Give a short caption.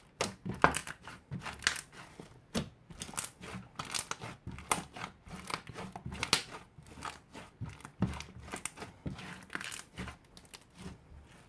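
Crunchy slime with small beads mixed in, squeezed, stretched and pressed by hand, crackling and popping in quick irregular clicks.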